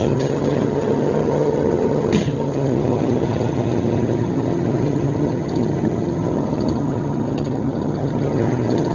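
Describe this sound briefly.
A vehicle engine running under load.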